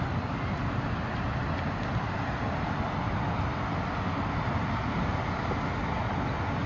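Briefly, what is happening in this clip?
Outdoor ambience: a steady low rumble of distant traffic.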